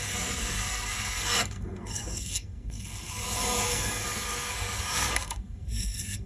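Round metal tube cutter pushed down through domes of kinetic sand, a fine grainy crackling crunch as the sand packs and splits; two pushes, the second starting about halfway through.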